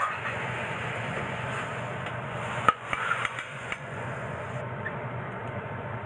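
Vegetables sizzling in an iron frying pan as the last of the sauce cooks off, over a steady low hum. About two and a half seconds in there is a sharp knock, then the pan clatters and scrapes as the food is tipped into a ceramic bowl, and the sizzle ends.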